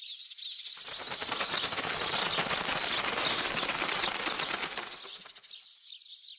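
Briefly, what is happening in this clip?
A flock of small birds twittering throughout, with two swells of many wings flapping as the flock takes off.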